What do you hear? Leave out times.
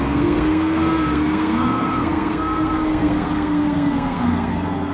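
John Deere 331G compact track loader's diesel engine running, its pitch rising and dipping again and again as it works the dirt, with its backup alarm beeping in three spells as it reverses.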